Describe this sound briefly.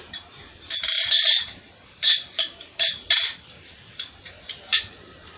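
Steel wardrobe-frame tubes clinking and knocking against each other and the tiled floor as they are handled and laid out, in scattered clusters of sharp clicks, with some rustling of plastic wrapping.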